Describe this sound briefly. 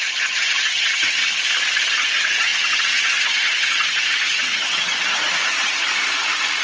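Spiced chicken feet deep-frying in a wok of hot oil.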